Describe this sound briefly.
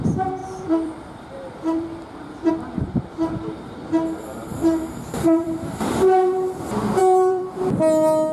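Passenger train horns sounding again and again.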